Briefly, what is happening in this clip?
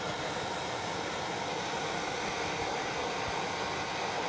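Handheld hair dryer running with a steady blowing hiss, drying a puppy's damp fur.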